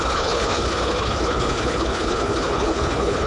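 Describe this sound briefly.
Outdoor model railway train running along its track: a steady mechanical running noise that slowly fades as the train draws away.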